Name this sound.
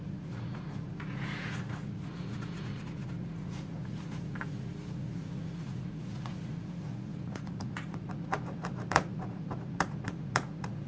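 handling noise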